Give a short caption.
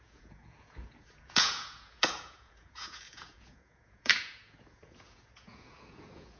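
Clear plastic takeout clamshell containers being handled, giving a few sharp plastic snaps and crackles.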